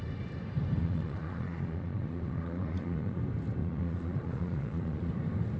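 Steady low rumble of a moving car's tyres and engine heard from inside the cabin while driving on an asphalt highway.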